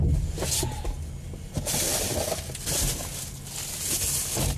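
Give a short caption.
Scattered thumps and knocks with cloth and plastic rustling as things are moved about inside a truck cab, in an irregular rhythm.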